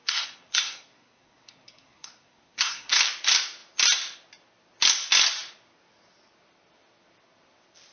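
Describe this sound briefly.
About a dozen short, sharp bursts from a cordless impact driver running in the bolts of a water-pump bracket on an engine, some in quick runs of two or three, with faint clicks of metal parts between them.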